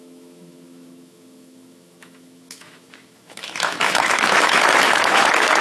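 The last sustained piano chord fades away. After a short, nearly quiet pause, the audience breaks into applause about three and a half seconds in, quickly building to loud clapping.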